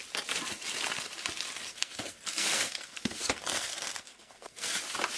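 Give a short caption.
A plastic mailer bag being torn open and its bubble-wrap lining handled, a continuous crinkling and crackling of plastic with many sharp crackles.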